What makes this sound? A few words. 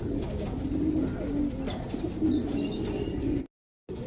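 pigeon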